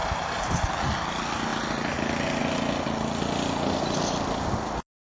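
Radio-controlled AT-6 Texan model plane's motor and propeller droning steadily as it flies past, cut off suddenly about five seconds in.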